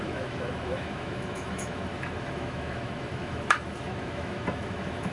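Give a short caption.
A room air conditioner running with a steady hum, and over it a scattering of short metal clinks and knocks as cans are handled and set down on a countertop.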